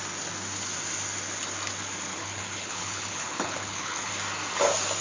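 Raw chicken pieces sizzling in a hot pan of fried onion-tomato masala, a steady frying hiss. A short knock near the end.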